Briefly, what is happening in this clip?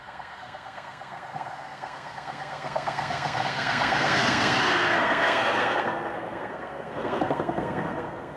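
Freightliner Class 66 diesel locomotive 66957, with its EMD two-stroke V12, approaching and passing at speed.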